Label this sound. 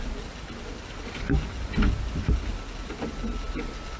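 boat knocks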